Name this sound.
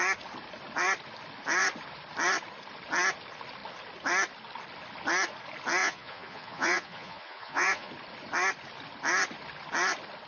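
duck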